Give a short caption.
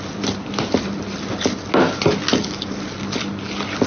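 Hands kneading and squeezing soft gulab jamun dough in a mixing bowl: irregular squishy, crinkly handling with small ticks, and a few sharper knocks against the bowl.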